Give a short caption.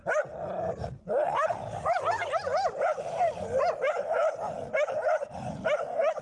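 Several street dogs in a scuffle, barking, yelping and growling at one another in rapid overlapping calls.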